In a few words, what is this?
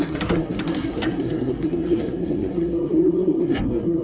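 attic ladder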